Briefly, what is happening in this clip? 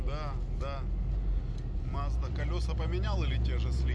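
Cabin noise inside a modified UAZ Patriot on the move.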